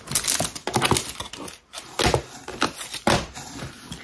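Plastic packaging crinkling and rustling as supplies are rummaged through in a box, in irregular bursts with the loudest rustles about two and three seconds in.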